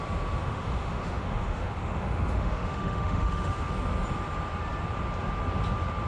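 Steady low rumble of a moving vehicle heard from inside its cabin, with a constant high whine held throughout.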